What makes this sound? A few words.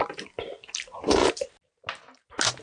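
cereal pouring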